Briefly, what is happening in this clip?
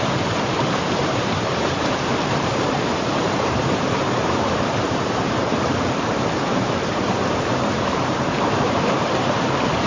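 Small mountain stream rushing steadily over rocks and a little cascade, a continuous even wash of water.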